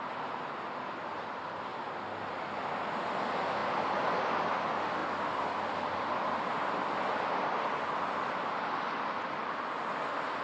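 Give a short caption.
Road traffic on a multi-lane road.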